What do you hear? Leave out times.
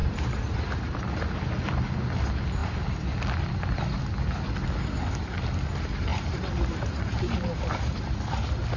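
Footsteps walking on a gravel-and-dirt park path, many small irregular steps, with the voices of passers-by and a low rumble underneath.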